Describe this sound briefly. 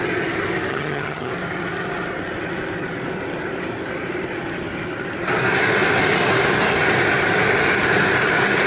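Hand-held propane torch burning steadily, blasting its flame into an offset smoker's firebox to light the wood fire: a loud, steady rushing roar.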